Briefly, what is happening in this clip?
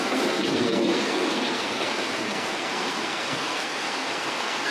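Steady, even rushing forest ambience with no voices, like rain on the canopy, with a few faint short chirps.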